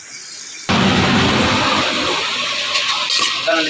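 Pork pieces sizzling as they sauté in a metal pot, the hiss starting suddenly about a second in and easing slowly. Near the end a metal spoon stirs and clinks against the pot.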